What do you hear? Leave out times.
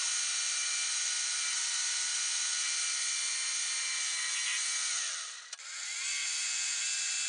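Milling machine spindle running an end mill that cuts a flat along a steel tube, a steady whining machine sound.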